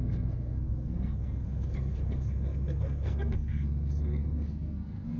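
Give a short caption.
Car driving along a gravel dirt track, heard from inside: steady loud low rumble of engine and tyres on loose stones, with scattered light clicks.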